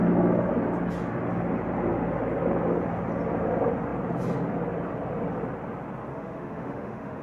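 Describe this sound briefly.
Military helicopter flying, a steady drone of rotor and engine, with a few short high chirps scattered through it.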